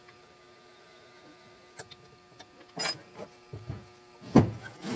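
Small clicks and knocks of a drill bit grinder and its 3D-printed plastic swarf collector being handled on a workbench, over a faint steady hum. A sharper knock comes about three seconds in, and a scuffing clatter near the end.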